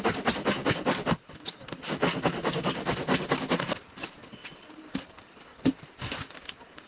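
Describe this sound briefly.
Hand saw cutting through a thick block of polystyrene foam.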